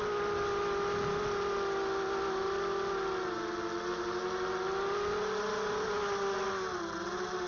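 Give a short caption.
Tiger Motors MT1306-10 3100 kV brushless motors spinning 5x3 two-blade props on a mini quadcopter, heard from the onboard camera.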